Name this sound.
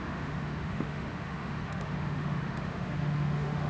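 motor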